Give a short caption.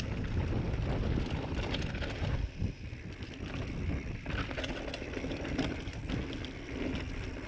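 A full-suspension mountain bike (Giant Trance 3) descending a dirt trail: tyres rumbling over the ground, with wind buffeting the microphone and frequent knocks and clatter from the chain and frame over bumps.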